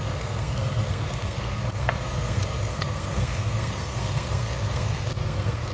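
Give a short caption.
A pot of kimchi and onion sizzling on a gas hob over a steady low rumble.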